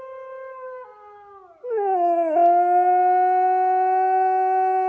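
Husky howling along to another husky's howl: a quieter howl at first, then about two seconds in a loud, long howl that dips in pitch and then holds steady.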